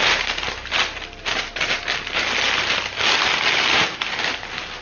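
Cellophane and paper wrapping on a bunch of flowers crinkling and rustling in irregular bursts as it is handled and pulled off.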